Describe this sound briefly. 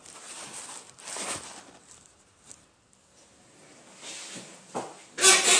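Close, noisy handling and rustling sounds as a man shifts in his chair and adjusts the phone filming him. There are a few short bursts and a click.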